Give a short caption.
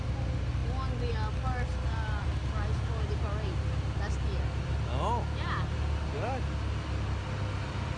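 Side-by-side UTV engines running as the vehicles drive slowly past.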